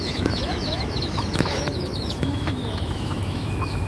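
Chicks peeping: a continuous stream of short, high-pitched calls, several a second.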